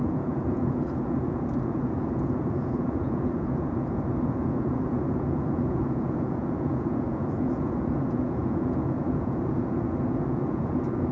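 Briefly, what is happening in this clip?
Steady in-cabin noise of a Boeing 737 MAX 8 during descent: an even low roar of airflow and its CFM LEAP-1B engines heard from inside the passenger cabin.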